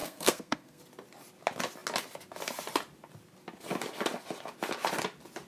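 Paper envelope being opened and handled by hand: rustling and crinkling paper in several short, irregular bursts.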